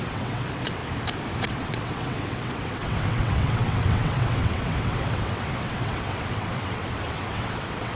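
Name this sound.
scissors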